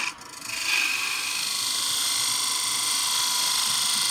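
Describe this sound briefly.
Turning gouge cutting a spinning wooden hollow form on a wood lathe: a steady hiss of shavings being peeled off.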